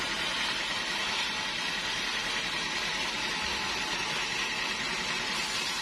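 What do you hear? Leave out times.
Band sawmill running steadily with an even mechanical drone.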